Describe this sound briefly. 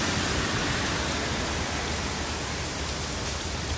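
Heavy rain falling steadily on trees and pavement, with rolls of thunder.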